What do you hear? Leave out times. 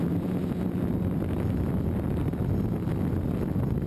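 DJI Phantom 2 quadcopter's four electric motors and propellers buzzing loudly and steadily, heard from the onboard camera, with wind rushing over the microphone.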